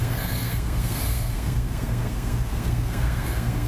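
A steady low hum over a constant hiss, with no speech.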